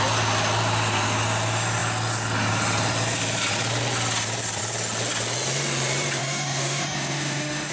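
International Harvester hot-farm pulling tractor's diesel engine running flat out under load as it drags the weight-transfer sled, with a high turbo whistle that climbs slowly and an engine note that steps up about five and a half seconds in. Near the end the whistle cuts off and the engine backs off as the pull ends.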